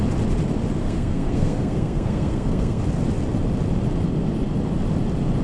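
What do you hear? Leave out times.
Wind buffeting the microphone of a camera carried on a paraglider in flight.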